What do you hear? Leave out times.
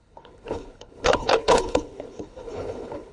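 A single shot from a Logun S16 pre-charged pneumatic air rifle firing a .22 slug.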